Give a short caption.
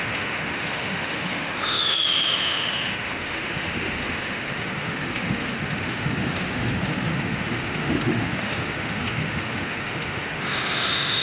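Steady hiss of heavy rain and rushing floodwater from a river overflowing its banks.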